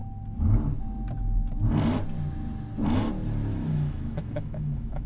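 The Ram TRX's supercharged 6.2-litre V8 running at idle through an AWE 0FG exhaust, with short louder surges in the first three seconds. There is a thin steady tone in the first half and several light clicks near the end.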